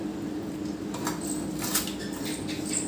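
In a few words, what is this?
fish scaling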